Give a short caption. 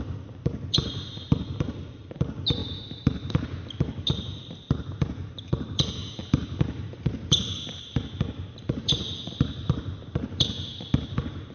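Basketball dribbled on a hardwood gym floor in quick, steady bounces.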